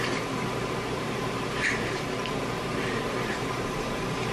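Steady low hum and room noise, with three brief soft sips or breaths from a person drinking from a mug.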